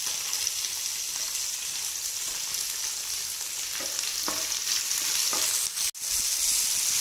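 Chopped onions sizzling in hot oil in a non-stick frying pan, a steady frying hiss, while a wooden spatula stirs them. The sound breaks off for an instant about five and a half seconds in.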